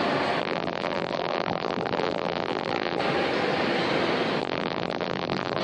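Steady reverberant hubbub of a large domed hall: faint voices and room noise blur into an even, echoing wash.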